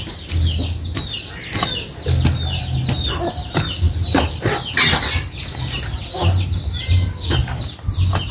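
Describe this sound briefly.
Chickens clucking and small birds chirping, with scattered dull strikes of a long metal bar chopping into the soil.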